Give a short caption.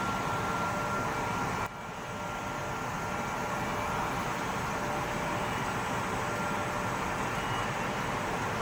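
Steady factory-floor noise of an automotive glass pre-processing line running: a continuous whir of roller conveyors and machinery with faint steady whines.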